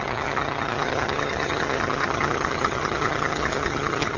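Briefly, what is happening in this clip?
Scania P114 380's 11-litre straight-six diesel idling steadily, heard up close at the open engine bay.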